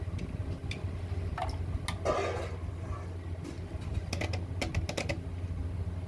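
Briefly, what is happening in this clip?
A steel spoon scraping thick yogurt out of a plastic cup.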